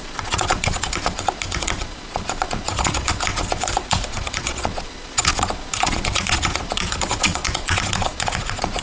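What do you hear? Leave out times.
Continuous fast typing on an XD75 keyboard in a bamboo case fitted with Aliaz silent switches: an unbroken stream of keystrokes with no pauses.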